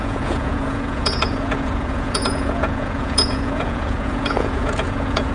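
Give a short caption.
Scania R650 timber truck's V8 diesel idling steadily while parked.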